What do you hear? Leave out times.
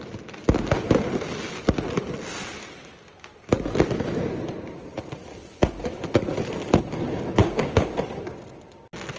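Mortar fireworks being fired in rapid volleys: many sharp bangs and crackles in quick succession, coming again and again with only short lulls between them.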